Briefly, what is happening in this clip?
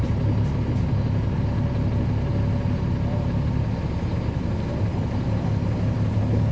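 Caterpillar C13 ACERT diesel engine of a NABI 40-SFW transit bus running at a steady, even pitch, heard from inside the bus.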